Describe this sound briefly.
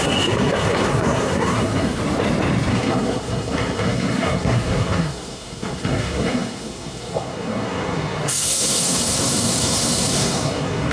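Kintetsu electric trains running over station pointwork.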